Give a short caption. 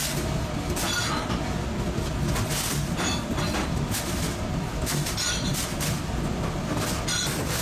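A steady low rumble, like running machinery, with irregular clicks and knocks all through it.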